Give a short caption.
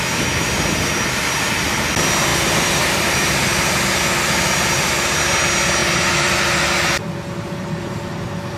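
The twin TF34 turbofans of an A-10C Thunderbolt II idling on the ramp during an integrated combat turn, rearmed with its engines running: a steady jet rush with a high whine.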